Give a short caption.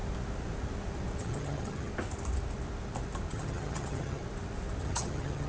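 Typing on a computer keyboard: irregular runs of key clicks over a steady background hum.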